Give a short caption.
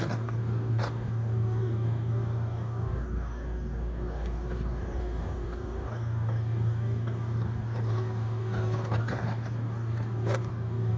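Mini excavator's engine running steadily with an 18-inch digging bucket.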